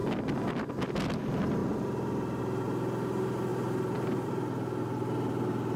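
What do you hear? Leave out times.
Honda Deauville V-twin motorcycle engine running at road speed, with wind rushing over the microphone.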